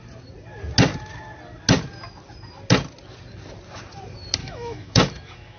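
Heavy knife chopping through a big sweetlips fish into a wooden plank table: five sharp chops, about one a second, with a pause in the middle.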